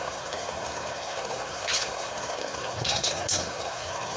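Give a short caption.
Potato, rice and broth simmering in a pan with a steady bubbling hiss.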